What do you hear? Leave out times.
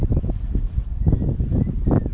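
Wind buffeting the camera microphone, a heavy low rumble throughout.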